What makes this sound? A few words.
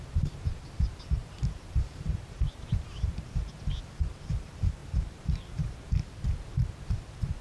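footsteps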